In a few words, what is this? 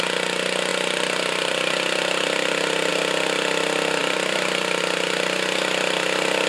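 tractor engine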